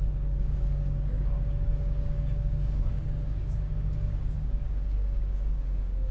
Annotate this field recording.
843 bus to Scarborough ... the 07:21 ... travelling through Seamer ... Crossgates ... walk into the towncentre ... lavalier mics clipped to hat ... all sorts of background noises ... voices etc ... recordists curse ... initially forgot to press record ...